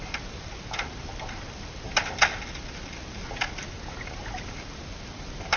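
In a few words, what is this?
clicks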